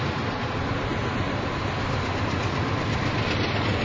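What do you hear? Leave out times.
Rio Grande diesel freight locomotives passing: a low, steady diesel engine rumble from a passing train.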